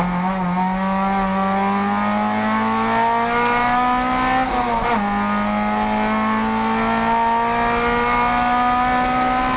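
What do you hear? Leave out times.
Volkswagen Golf race car's engine heard from inside the stripped cabin under full throttle.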